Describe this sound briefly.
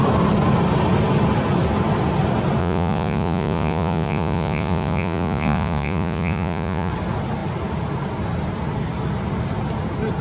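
Outdoor background with a steady low rumble and faint voices.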